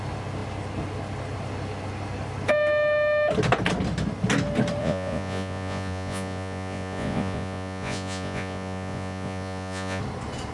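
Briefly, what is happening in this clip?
KiHa 31 diesel railcar running along the line with its engine droning and wheels clicking over the rails.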